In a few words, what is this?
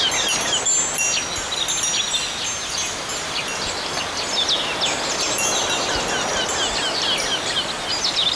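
wind chime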